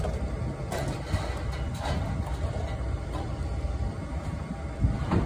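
Footsteps clanking on a metal grated loading ramp, mostly between about a half and two seconds in and again near the end, over a steady low rumble of an idling engine.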